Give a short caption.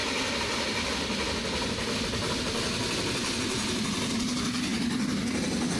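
HSB steam locomotive 99 234, a metre-gauge 2-10-2 tank engine, approaching and passing with its train.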